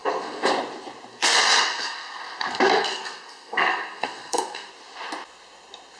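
A string of sharp, echoing gunshot reports at irregular intervals, the loudest about one and a half seconds in and another sharp one near three seconds, with several fainter ones around them.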